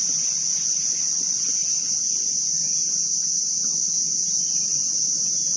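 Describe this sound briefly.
Steady, high-pitched chorus of insects (crickets or cicadas) droning without a break.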